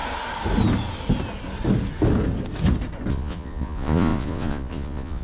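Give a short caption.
An electric power tool's motor spinning down after being switched off.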